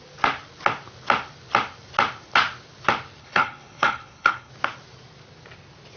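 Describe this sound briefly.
Knife slicing through a tomato onto a plastic cutting board.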